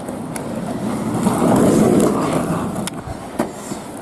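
Skateboard wheels rolling over rough asphalt under a homemade surf-skate (a small surfboard duct-taped onto a skateboard deck), a steady rumble that swells louder about one and a half seconds in, with a few sharp clicks from the board.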